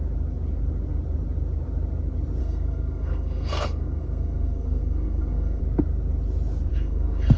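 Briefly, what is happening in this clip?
Steady low electrical or mechanical hum of a quiet room.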